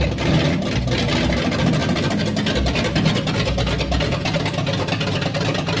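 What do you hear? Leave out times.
Big-block Chevy 540 V8 running loud through open headers with no exhaust system fitted, a rough, pulsing rumble at low speed.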